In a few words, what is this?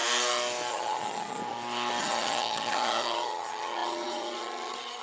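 model airplane engine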